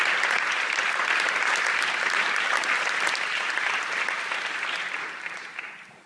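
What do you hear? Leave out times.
Audience applauding in a large hall.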